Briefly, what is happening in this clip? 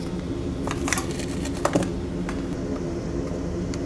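Steady hum of an electric fan.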